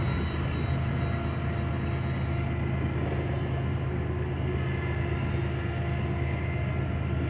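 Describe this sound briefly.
Freight train of tank cars and boxcars grinding slowly uphill around a curve.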